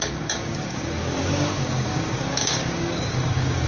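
Sliced onions sizzling in hot oil on a flat iron tawa, with a couple of metal spatula clicks against the griddle in the first half-second. A steady low engine-like hum runs underneath.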